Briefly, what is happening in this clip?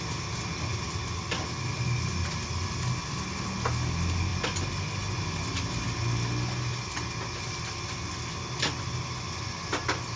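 Steady mechanical drone of kitchen equipment running, with a few sharp clinks of a metal spatula against a frying pan as food is turned.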